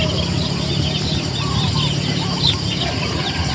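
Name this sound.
rooster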